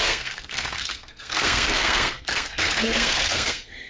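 Clear plastic packaging sleeve crinkling as it is handled, in three bursts of crackling with short gaps between them.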